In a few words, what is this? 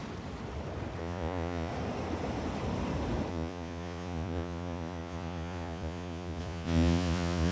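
ocean waves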